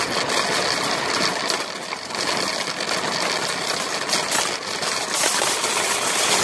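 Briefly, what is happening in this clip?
Wire shopping cart rolling over parking-lot pavement, its wheels and loaded basket rattling steadily.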